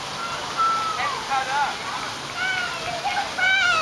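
High-pitched voices calling out in short, wavering bursts over a steady background hiss, with no clear words.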